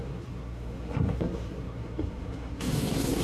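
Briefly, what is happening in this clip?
Sprintjett rotary surface cleaner on a pressure washer blasting concrete: a loud, steady spray hiss over the washer's motor.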